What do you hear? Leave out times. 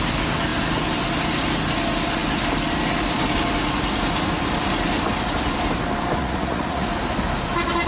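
Inside the cab of a Mercedes-Benz SK 1853 truck under way: the steady run of its diesel engine and road noise, with a constant whine.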